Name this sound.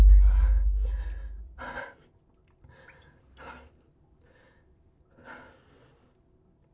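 phone vibration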